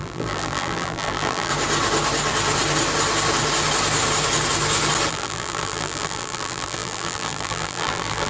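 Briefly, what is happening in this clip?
Marker pen rubbing and scratching across paper as black areas of an ink drawing are filled in.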